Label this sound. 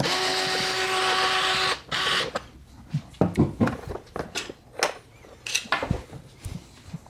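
power screwdriver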